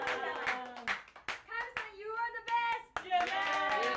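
A small group clapping along in time, about three claps a second, the beat loosening around the middle, with excited raised voices over it.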